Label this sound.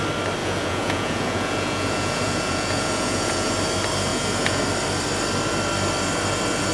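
machine drone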